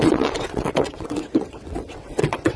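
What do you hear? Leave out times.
Freshly caught striped bass flopping on the boat deck.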